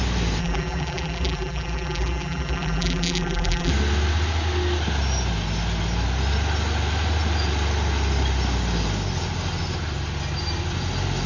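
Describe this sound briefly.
Engine of small earthmoving machinery running hard, its pitch rising and falling repeatedly as the machine works.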